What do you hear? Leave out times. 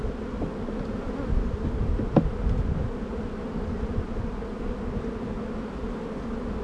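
Honeybees humming steadily over an open Langstroth hive.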